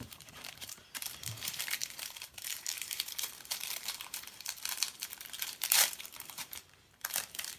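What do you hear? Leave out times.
Foil trading-card pack wrapper crinkling and tearing as Match Attax packs are opened and handled.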